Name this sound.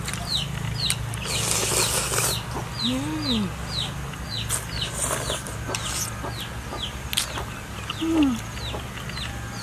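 chicken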